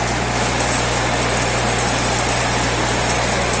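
Saltwater aquarium's filtration and protein skimmer running: a steady low electric hum under a constant even hiss.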